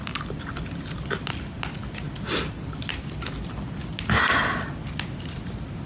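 Fresh basil leaves and stems torn by hand and dropped into a bowl of pho: faint, crisp little snaps and clicks, with a louder rustle about four and a half seconds in.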